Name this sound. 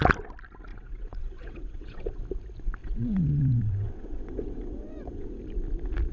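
underwater sound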